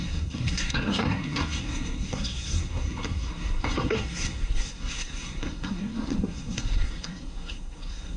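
Metal clinks and knocks of a U-joint and its bearing caps being worked into a driveshaft yoke by hand, with a few sharper knocks, the loudest about six and a half seconds in.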